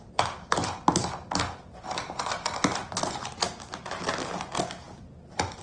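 Metal spoon stirring sugar and cinnamon in a plastic container: quick, irregular clicks and scrapes of the spoon against the container, with a short pause about five seconds in.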